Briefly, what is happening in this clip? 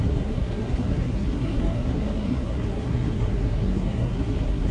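Steady cabin noise of a car driving on a rain-wet highway.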